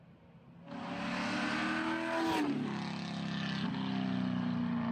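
A 2004 Corvette C5's straight-piped V8, on Kooks headers with no mufflers, accelerating hard past. The exhaust note comes in about a second in and climbs, is loudest at about two and a half seconds in where its pitch drops sharply as the car goes by, then holds steady as it pulls away.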